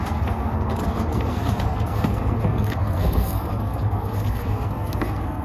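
Shingles being torn off a house roof: faint, irregular taps and knocks of the tear-off, over a steady low rumble.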